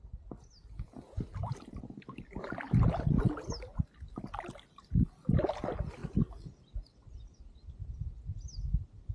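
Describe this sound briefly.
A packraft paddle being handled and dipped into the water.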